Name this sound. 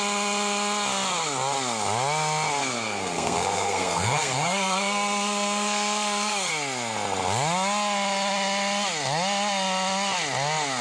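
chainsaw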